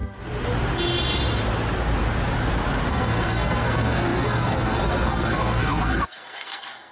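City street traffic noise with a steady low rumble, and a siren wailing briefly near the end. It cuts off suddenly after about six seconds, giving way to a much quieter room.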